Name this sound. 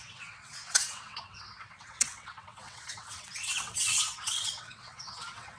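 macaque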